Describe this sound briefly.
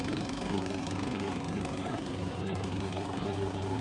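1990 Rally BP75AR lawnmower's 5 hp Briggs & Stratton Quantum single-cylinder four-stroke engine running at a steady speed.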